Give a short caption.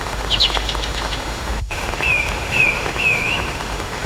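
Steady rain pattering on garden plants and grass. Scattered short, high chirping calls come and go over it, some in quick runs of three or four notes.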